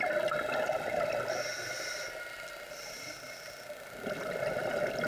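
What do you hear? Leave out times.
Scuba diver breathing through a regulator underwater: short hissing inhalations alternate with longer bubbling exhalations.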